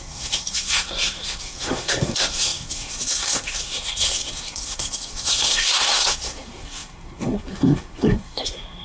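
Trading cards and their plastic packaging being handled: quiet crinkling and rustling with scattered light clicks, a longer rustle about five seconds in and two soft knocks near the end.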